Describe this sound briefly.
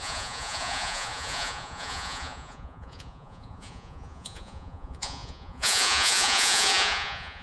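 Ratchet tightening the power steering pump's mounting bolts: scattered clicks.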